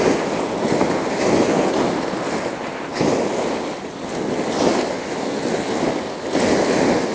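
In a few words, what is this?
waves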